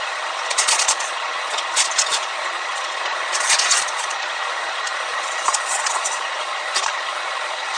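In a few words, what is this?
plastic bag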